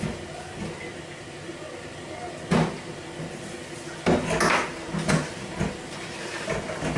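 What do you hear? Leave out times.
Pots, dishes and utensils clattering in a stainless-steel kitchen sink while the tap runs.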